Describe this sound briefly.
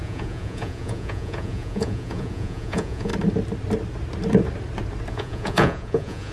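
Scattered light clicks and taps of gloved hands working the plastic fuel line and fittings on top of a car's in-tank fuel pump, over a steady low hum.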